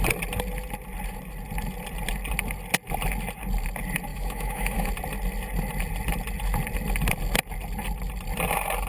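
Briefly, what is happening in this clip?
Steady, loud wind and ride noise on a GoPro camera carried on a mountain bike descending a rocky dirt trail, with frequent knocks and rattles from the bumps.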